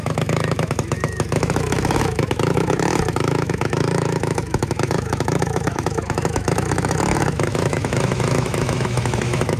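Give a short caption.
Small junior dragster engine running with a rapid, choppy exhaust beat.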